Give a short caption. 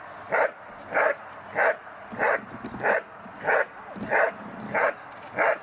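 Belgian Malinois barking steadily at a helper in a blind: the hold-and-bark of IPO protection work, where the dog keeps the cornered helper in place by barking.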